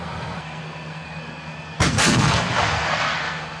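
An M109A6 Paladin's 155mm howitzer fires one round about halfway through, a sudden loud blast whose report rolls away over the next two seconds. Before the shot, a vehicle engine runs steadily.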